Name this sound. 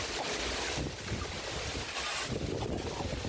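shovel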